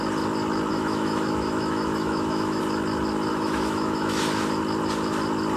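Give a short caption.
A steady mechanical hum made of several level tones, with a faint, quickly pulsing high tone above it.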